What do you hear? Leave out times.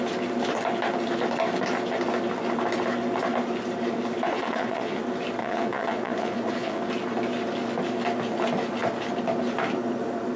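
Metal spoon stirring barbecue sauce in a plastic bowl: irregular clinks and scrapes of the spoon against the bowl, over a steady faint hum.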